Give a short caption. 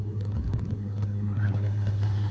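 Turboprop airliner's propeller and engine drone heard inside the cabin on approach.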